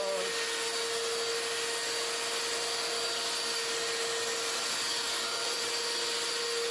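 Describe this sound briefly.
Electric hand mixer running steadily with a whine as its beaters whisk gravy in a pot.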